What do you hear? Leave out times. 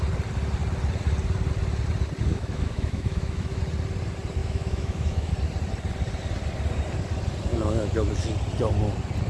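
Wind rumbling on the microphone over slow-moving vehicles.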